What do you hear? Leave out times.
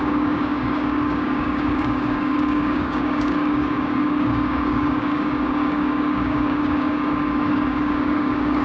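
Steady mechanical hum with one low tone over a fan-like whoosh, at an even level.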